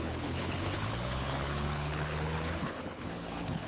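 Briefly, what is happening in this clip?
Engine of a custom-built 4x4 trial buggy revving up and down as it crawls over rocks, its pitch rising and falling several times.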